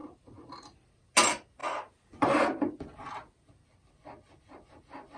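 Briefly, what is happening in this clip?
Gold bars being set down and slid on a hard countertop: irregular sharp taps and clicks.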